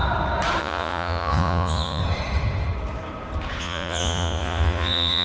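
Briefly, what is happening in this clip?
Indoor volleyball play in a sports hall: the ball being struck and dropping onto the court, sneakers squeaking briefly and often on the floor, and players calling out, with the echo of a large hall.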